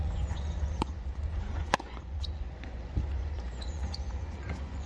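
Tennis balls being hit and bouncing on a hard court: three sharp single knocks, the loudest about two seconds in, over a steady low rumble.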